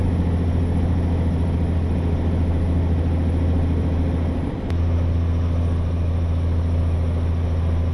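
Steady low drone of the rollback tow truck's engine and road noise heard from inside the cab, cruising at highway speed, with a brief dip about four and a half seconds in.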